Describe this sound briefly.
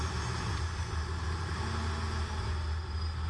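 Road noise inside a car cabin at highway speed: a steady low rumble of tyres and engine.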